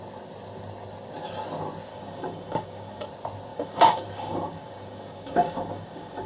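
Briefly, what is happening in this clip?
Okra and potato curry sizzling in an aluminium karahi.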